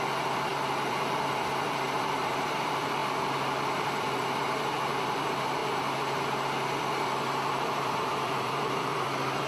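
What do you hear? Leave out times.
Steady drone of an aircraft's engine heard from inside the cabin, holding an even pitch.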